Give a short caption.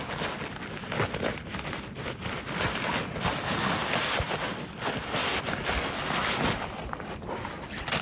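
Nylon tent fabric and its stuff sack rustling and crinkling as the rolled tent is handled and pulled out of the sack.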